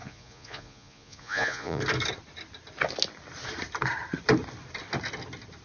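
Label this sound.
dog chain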